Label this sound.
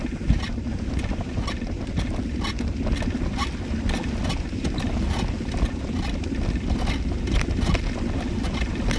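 footsteps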